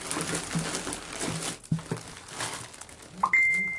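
Plastic packaging crinkling and rustling as hands dig through bagged items in a cardboard box. Near the end a sudden single high-pitched tone starts and fades away.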